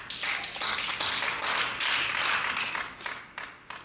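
A congregation clapping: many hands in quick, irregular claps that die away just before the end.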